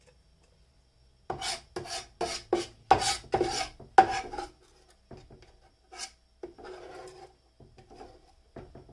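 Knife blade scraping diced onion and garlic across a plastic cutting mat on a wooden board. It makes a quick run of about seven scrapes, the loudest in the middle, then a few softer scrapes.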